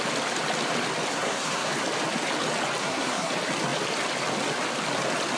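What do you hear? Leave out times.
Shallow, rocky mountain stream running over stones, a steady rush of water.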